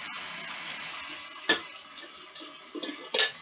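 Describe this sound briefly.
Kitchen work at the counter and stove. Irregular rushing and clattering come first.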